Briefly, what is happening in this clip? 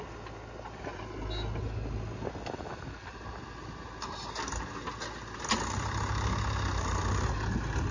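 Mahindra 475 DI tractor's diesel engine running under load as it pulls a trolley heaped with mud.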